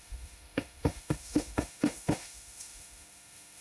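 A quick run of about eight dull knocks, about four a second, lasting a second and a half.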